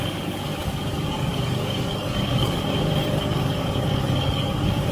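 Freshly rewound rice mill electric motor on its test run, running freely with no load: a steady hum with a thin high whine over it, at high speed.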